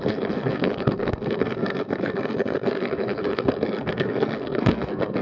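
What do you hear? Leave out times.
Road bicycle and its mounted action camera rattling over cobblestones: a dense, irregular clatter of jolts with a steady hum underneath.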